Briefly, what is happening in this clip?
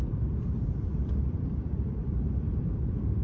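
Boeing 737 MAX 9 airliner cabin noise: a steady low rumble of its CFM LEAP-1B engines and rushing air, with no distinct bumps or changes.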